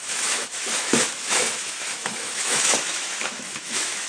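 Thick clear plastic bag crinkling and crackling as it is pulled off and gathered up by hand, with a sharper crackle about a second in.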